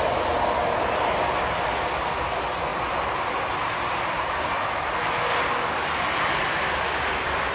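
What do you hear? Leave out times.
Airbus A380's four Engine Alliance GP7200 turbofans running at low power on the ground, a steady rush with a faint whine that slowly falls in pitch as the jet moves away.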